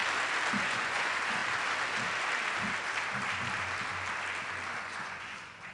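An audience applauding steadily, fading away over the last couple of seconds.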